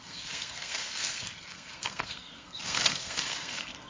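Dry maize cobs knocking and rustling on a crinkly plastic tarp as they are gathered up by hand, several times. Short falling bird chirps come through in the background.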